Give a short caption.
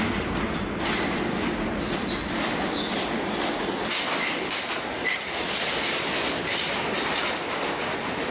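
Pullman Standard R46 subway train pulling into the station: wheels clacking over rail joints as the cars roll past.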